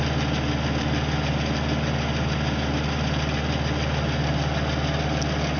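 Tractor engine running at a steady speed while powering a boom-mounted brush trimmer: an even mechanical drone with a constant hiss over it.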